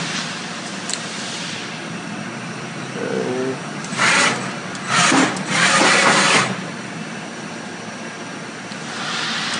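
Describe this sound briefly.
Axis drives of an Okuma & Howa Millac 438V CNC vertical machining center moving the spindle head and table in several separate moves. There is a machine whine that rises and falls in pitch as the axes speed up and slow down, and a few knocks.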